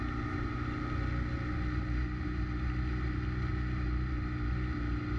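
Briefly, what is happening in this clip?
BMW F800R's parallel-twin engine running at a steady cruise, its pitch holding level, under wind noise.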